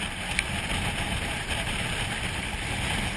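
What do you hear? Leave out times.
Water rushing and splashing along the hull of a Hobie Tandem Island sailing kayak moving under sail through choppy water, with wind buffeting the microphone.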